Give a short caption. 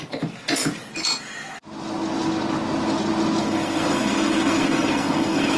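A few sharp metallic clicks and knocks.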